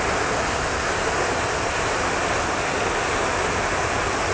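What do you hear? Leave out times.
Steady rush of water from a pond's spray fountain.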